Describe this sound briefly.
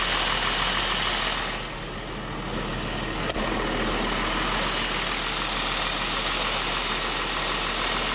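Caterpillar C7 inline-six diesel engine of a rear-engine bus idling steadily, heard close up at the open engine compartment.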